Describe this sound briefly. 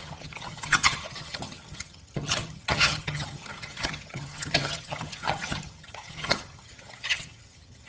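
Silicone spatula stirring a wet, foamy slime mixture with small beads in a glass dish, making squelching and crackling sounds as borax activator is worked in and the slime starts to form.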